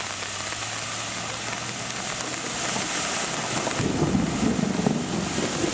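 A Jeep Grand Cherokee ploughs through deep floodwater on a street, its engine running under a steady hiss of spray and splashing. The wash grows louder and rougher about two-thirds of the way in as the vehicle's bow wave comes close.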